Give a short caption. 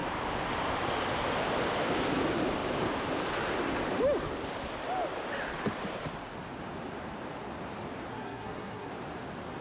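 Whitewater rushing and splashing around an open canoe as it runs a river rapid, with wind on the microphone.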